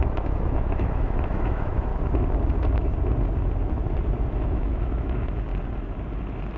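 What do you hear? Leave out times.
Falcon Heavy's 27 Merlin engines during ascent.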